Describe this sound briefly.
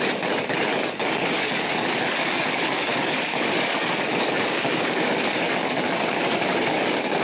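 Fireworks going off in a dense, continuous crackle of rapid pops and bangs.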